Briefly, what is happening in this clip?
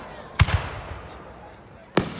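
Aerial firework shells bursting in a display. About seven sharp bangs come at uneven intervals, some close together in pairs, and each trails off briefly.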